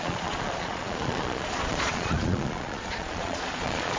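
Small waves washing in on a sandy shore, a steady rushing noise, with wind buffeting the microphone.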